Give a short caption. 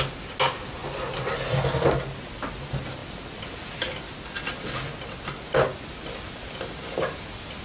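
Handling of a Tefal electric waffle maker and a plate of waffles.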